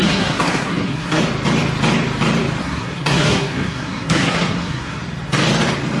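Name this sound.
small engine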